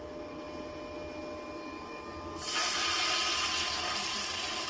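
A marinated chicken drumstick is laid into hot oil in a frying pan and starts to sizzle about two and a half seconds in. The hiss lasts a couple of seconds and then stops short.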